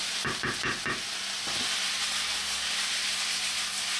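Finely chopped cauliflower and onion sizzling in oil in a frying pan as a wooden spoon stirs them. Four quick knocks come about half a second in as the spoon strikes the pan.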